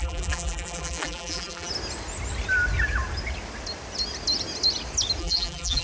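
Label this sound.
bird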